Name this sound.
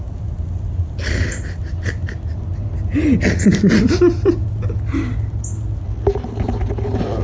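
fur rustling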